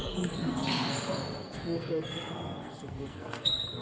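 Table tennis balls clicking off bats and tables, a few sharp ticks with a short high ring after them, the loudest near the end, over background voices.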